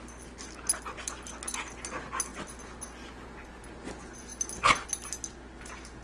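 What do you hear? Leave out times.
Two poodles play-fighting on a couch: short dog noises and scuffling come in irregular bursts.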